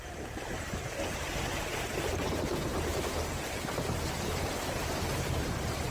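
Water rushing and splashing in a steady noisy wash, a little louder around the middle.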